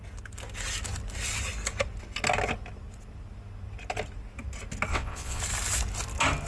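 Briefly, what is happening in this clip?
Paper and plastic packaging rustling and tearing as a small electric screwdriver is slid out of its paper sleeve and unwrapped from its protective wrap. A few sharp clicks come in between.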